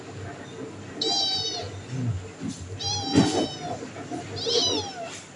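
Young stray kitten mewing, about three short, thin, high-pitched cries, while it is held in a towel and its sore eye is wiped.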